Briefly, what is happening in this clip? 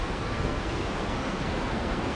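Ocean surf breaking, a steady rushing wash, mixed with wind rumbling on the microphone.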